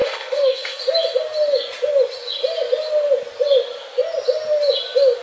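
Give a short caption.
Pigeons cooing in short, arched, repeated notes, one after another without a break, with faint chirps of small birds behind them.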